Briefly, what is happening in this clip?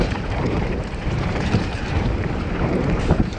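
Wind buffeting the camera microphone as a mountain bike rolls fast downhill on a dirt trail, over the rumble of knobby tyres on dirt. Occasional sharp clicks and rattles come from the bike over bumps.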